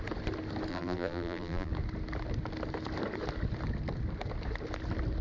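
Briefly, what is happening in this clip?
Heavy rain falling on the lake and the kayak, with many sharp drop hits close to the microphone over a steady low rumble, and a faint steady hum underneath.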